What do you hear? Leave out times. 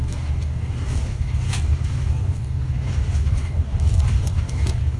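A route bus's diesel engine heard from inside the cabin as the bus drives along, with a steady low rumble. The engine note climbs and falls a few times as the bus changes speed, and the cabin gives scattered rattles and clicks.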